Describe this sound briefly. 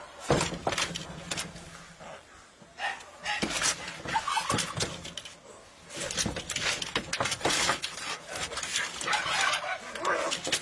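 Two cats fighting, yowling and hissing in loud, irregular bursts.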